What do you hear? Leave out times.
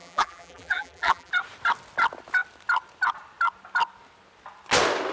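Wild turkey calling close by.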